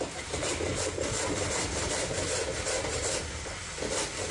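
A carrot being peeled by hand, the blade scraping its skin in quick repeated strokes, about two or three a second, over a steady low hum.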